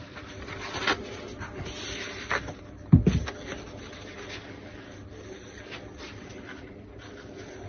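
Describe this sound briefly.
Paper towel rustling and rubbing as grease is wiped off the demolition hammer's metal barrel, with small clicks of handling.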